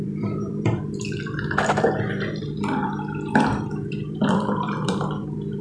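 Thick milkshake pouring from a blender jar into a glass, with several soft splashes and drips, over a steady low hum.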